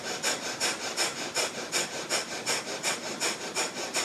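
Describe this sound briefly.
Breath of fire, the rapid Kundalini pranayama breath.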